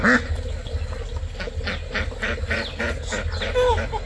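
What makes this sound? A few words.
duck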